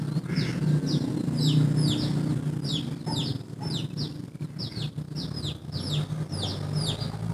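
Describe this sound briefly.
Birds chirping rapidly and continuously.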